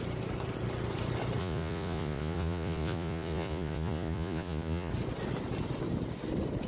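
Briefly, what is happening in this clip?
Wind rushing over the microphone of a camera moving along the road, with a motor engine running steadily underneath as a low hum.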